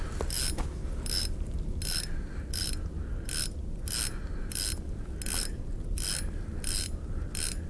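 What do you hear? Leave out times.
Spinning reel cranked on a retrieve.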